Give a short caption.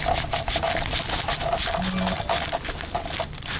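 Continuous crinkling and rustling of material handled close to the microphone, over a steady tone.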